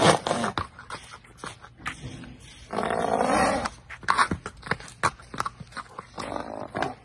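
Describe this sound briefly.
Arabian horse's hooves clip-clopping on a paved road as it is led in hand, in uneven, prancing steps.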